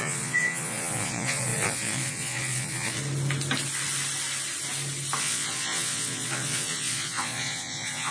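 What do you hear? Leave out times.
Vegetables and broth sizzling in a carbon-steel wok over a gas burner as they are stirred with a metal ladle.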